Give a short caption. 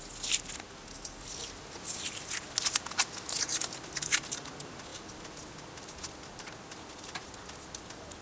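Paper masking tape being peeled off a spark plug's ceramic insulator and crumpled in the fingers.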